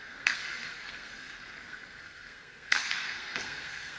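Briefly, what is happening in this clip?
Ice hockey play in a rink: skates scraping and hissing on the ice, with several sharp clacks of sticks and puck.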